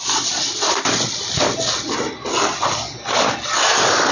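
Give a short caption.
Packaging being handled as a subwoofer is unpacked: irregular rustling and scraping of plastic wrap and foam packing, with scattered small knocks.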